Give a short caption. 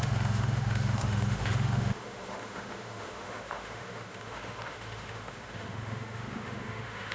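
Car engine running with a low, steady hum.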